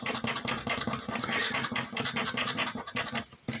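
A round plastic scratcher disc rubbed in quick back-and-forth strokes across a scratch-off lottery ticket, scraping off the coating. It stops briefly near the end, then gives one sharp tick.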